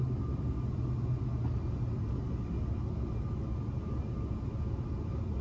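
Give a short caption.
Inside the cabin of a Bombardier CRJ-900 rolling on the runway after landing.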